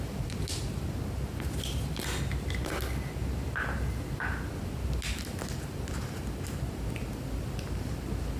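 Plastic caps being pulled off two glue sticks and the sticks handled: a handful of sharp plastic clicks and snaps, with two short squeaky pops in the middle.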